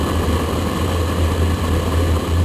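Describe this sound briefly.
Steady wind rumble and tyre and road noise from a moving car, picked up by an action camera mounted outside the car beside the door mirror.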